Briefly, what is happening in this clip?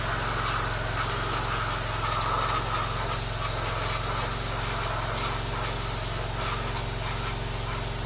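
Pressure washer running steadily, its jet hissing against the rusty steel stringers of a 1965 Chevy pickup bed to strip off loosened grime and scale. The spray's hiss swells and fades as the wand sweeps along the metal, over a constant low hum from the machine.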